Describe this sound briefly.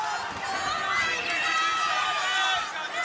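Crowd of fight spectators shouting and yelling over one another.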